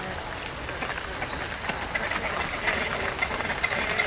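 Birds calling at a pond: quick chirps and ticks that grow busier from about halfway, over a steady outdoor hiss.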